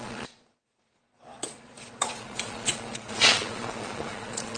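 Metal spoon clinking and scraping against a ceramic mixing bowl in a run of sharp, irregular clicks, after about a second of dead silence near the start.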